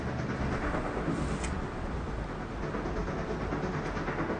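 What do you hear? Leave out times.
Golf-ball retrieving machinery running with a steady rumble and a rattling clatter, with scattered faint clicks.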